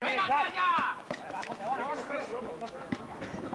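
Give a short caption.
Shouting voices of players and onlookers at a basketball game, with scattered sharp slaps of a bouncing basketball and running sneakers on a concrete court.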